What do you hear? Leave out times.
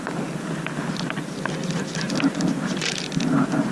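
Scattered clicks and knocks of a spinning rod and reel being handled.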